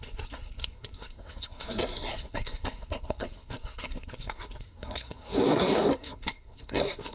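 Close-miked slurping of wide glass noodles out of a spicy soup, with wet chewing and small mouth clicks in between. The longest and loudest slurp comes a little over five seconds in, with shorter ones about two seconds in and just before the end.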